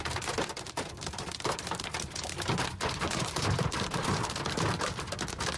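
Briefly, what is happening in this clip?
Heavy storm rain and hail pelting a car's roof and windshield, heard from inside the cabin as a dense, steady patter with many small sharp hits.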